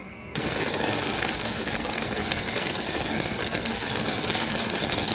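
A pot of rice and red kidney beans bubbling steadily as it boils in coconut milk; the bubbling starts suddenly about half a second in.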